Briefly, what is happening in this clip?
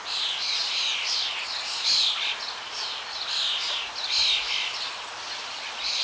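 Many birds chirping rapidly in quick overlapping calls, over a steady rush of running water.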